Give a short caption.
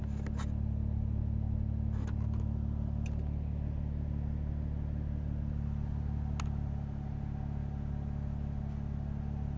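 Toyota Soarer 2.5GT-T's 1JZ-GTE twin-turbo inline-six starting up, heard from inside the cabin. A few short beeps come first.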